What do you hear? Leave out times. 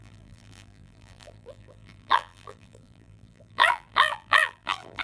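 A dog barking in short barks.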